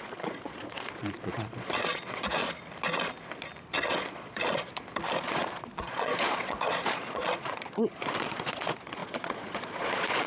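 Irregular crunching, scraping and knocking of dry, crumbly soil and leaf litter as a hole is dug out with a small spade and by hand.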